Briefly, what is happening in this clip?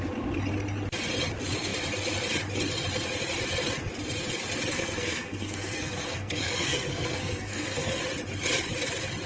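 A tool rasping against a spinning workpiece on a wood lathe over the lathe motor's steady hum. The rasping is broken by many brief pauses.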